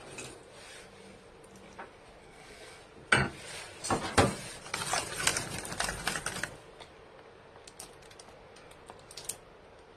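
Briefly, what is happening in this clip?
A metal spoon stirring chopped onion into a dressing in a small stainless steel bowl, clinking and scraping against the bowl.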